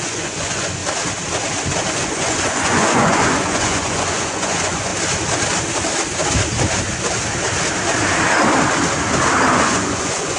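Freight train of hopper wagons rolling past: a steady rushing rumble of wheels on the rails that swells louder a few times as the wagons go by.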